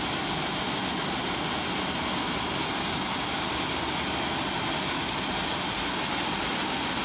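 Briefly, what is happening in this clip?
Automatic gantry car wash running, its rotating brushes working over a van.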